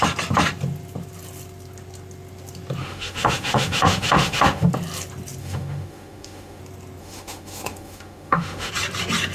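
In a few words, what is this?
knife cutting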